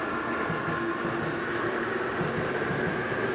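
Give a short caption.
JR Kyushu 787 series electric limited express pulling away from the station, its traction motors' whine rising steadily in pitch as it accelerates, over the rumble of the wheels on the rails.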